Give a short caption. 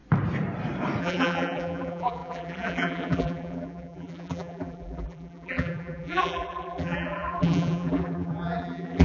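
A futsal ball being kicked on an indoor court, several sharp thuds.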